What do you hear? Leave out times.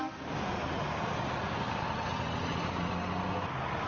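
Diesel semi-trucks hauling shipping containers and cars passing close by in steady, loud traffic, engines running under the tyre noise.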